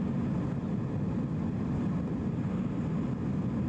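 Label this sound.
jet engine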